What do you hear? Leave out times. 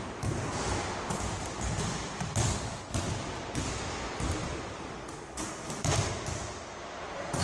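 Basketballs bouncing on a hardwood gym floor: many irregular thuds echoing in a large hall, with short high squeaks now and then.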